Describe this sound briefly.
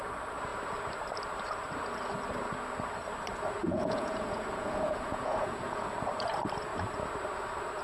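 Underwater sound picked up by a submerged camera: a steady muffled hum with irregular gurgles and sharp clicks scattered throughout.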